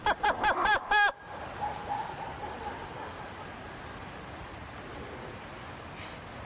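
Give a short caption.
Black-and-white ruffed lemur calling.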